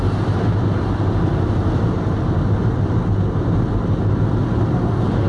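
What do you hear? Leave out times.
Steady road noise of a car driving at motorway speed, heard inside the cabin: tyre and engine drone, strongest low down, even throughout.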